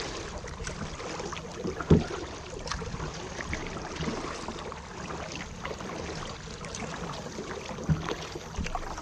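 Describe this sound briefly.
Kayak being paddled: steady splashing and lapping of water around the paddle and hull.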